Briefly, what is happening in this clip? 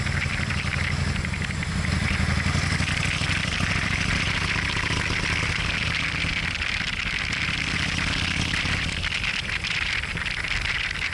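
Motorcycle engine running steadily while riding, its note rising and falling a little through the bends, under a steady hiss of wind and road noise.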